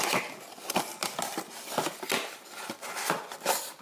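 Cardboard box of a diecast model airliner being handled and opened: a string of irregular sharp clicks and taps of cardboard.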